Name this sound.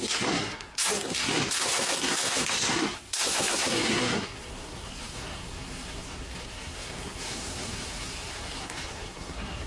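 machine gun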